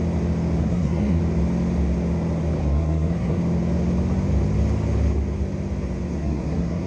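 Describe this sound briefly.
Vehicle engine running steadily under a heavy low rumble.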